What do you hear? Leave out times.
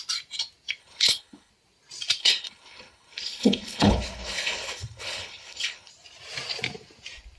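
Handling noise of a plastic power adapter and its cord being picked up and moved about on a table.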